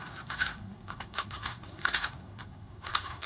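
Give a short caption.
A 3x3 speedcube being turned fast by hand.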